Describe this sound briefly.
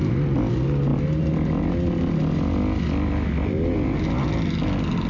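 Off-road vehicle engines running and revving, their pitch rising and falling, with more than one engine heard at once.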